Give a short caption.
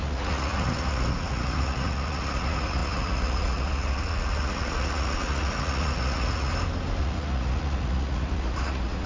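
Bus diesel engine running at low speed, heard from the driver's cab as a steady low drone.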